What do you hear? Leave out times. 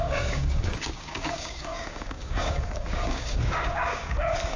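A dog barking over and over in short calls, over the rumble and scuffing of a body-worn action camera being carried.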